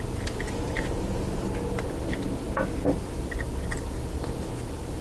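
Small metallic clicks and ticks from a hand driver working the screw that holds the fiber scrap collector on a Fujikura AFL CT-06 fiber cleaver, with two sharper clacks about three seconds in.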